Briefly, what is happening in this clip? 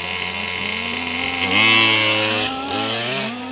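Losi 5ive-B buggy's ZEN 290 two-stroke gas engine on its stock exhaust, revving up and down again and again as the buggy is driven around the track.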